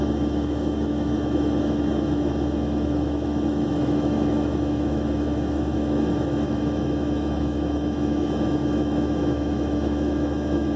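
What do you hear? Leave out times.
Cabin noise of a Boeing 737 in its climb after takeoff: a steady jet-engine drone with a strong low hum, heard inside the cabin.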